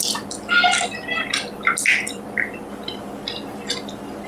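Close mouth sounds of someone eating mac and cheese: wet chewing and lip smacks, with light clicks of the utensil against the plastic bowl. They are busiest in the first two seconds, the loudest about two seconds in, and thin out to a few faint ticks.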